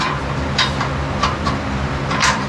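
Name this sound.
metal hardware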